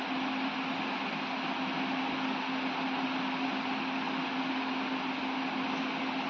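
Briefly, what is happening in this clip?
Steady low hum over an even hiss, unchanging throughout, like a motor running in the room.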